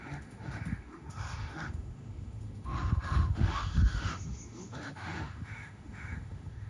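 A flock of domestic geese honking: many short calls overlapping one another, busiest about halfway through.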